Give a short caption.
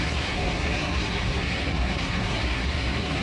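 Loud, steady machinery din of a cruise ship's engine room with its large main diesel engines running, a dense low drone with faint steady whining tones that come and go.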